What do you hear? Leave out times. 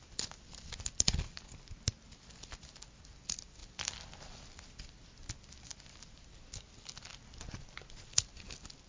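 Dry recycled soap made of pressed flakes being cut with a snap-off utility knife blade and crumbled by hand: dense crisp crackling and crunching.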